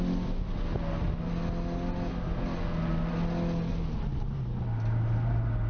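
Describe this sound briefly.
Subaru Impreza WRX's turbocharged flat-four engine heard from inside the cabin on a hard track lap: the engine note climbs as the car accelerates and drops suddenly at gear changes.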